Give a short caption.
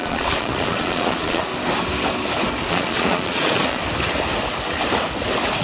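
Water rushing and splashing along a sailboat's hull as it sails under way, with wind blowing across the microphone.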